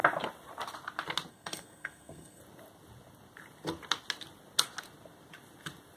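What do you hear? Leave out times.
Paper cut-out being handled and pressed onto a paper backdrop: irregular rustling and crinkling with scattered light taps and ticks.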